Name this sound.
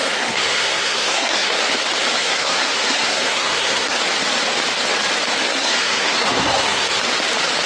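ambient noise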